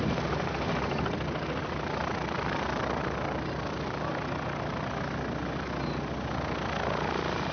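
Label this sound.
aircraft engine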